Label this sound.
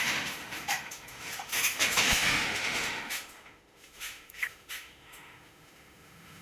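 electrical wire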